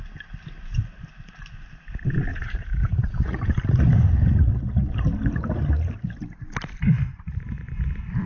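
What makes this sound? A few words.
underwater ringing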